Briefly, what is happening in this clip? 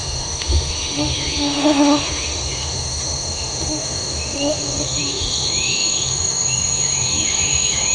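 Dawn chorus of insects trilling steadily in several high, even tones.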